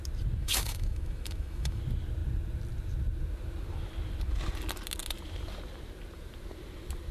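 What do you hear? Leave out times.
A steady heavy rumble of wind on the microphone. Over it a ferro rod is struck over kindling.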